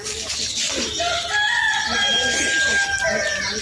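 A rooster crowing once, faint, one long call of about two seconds starting a little over a second in. A couple of faint clicks come just before it.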